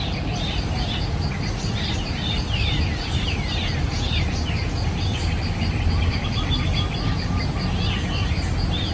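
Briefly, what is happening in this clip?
Forest birdsong.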